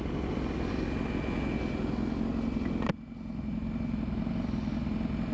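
Motorcycle engine running steadily at low revs. About two and a half seconds in there is a sharp click, after which the sound dips and builds back up.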